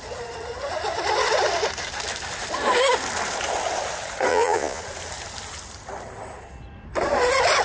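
Twin brushless electric motors of an RC drag boat whining as it runs fast across the water, the pitch rising and falling with the throttle. There are louder bursts about two and a half, four and seven seconds in.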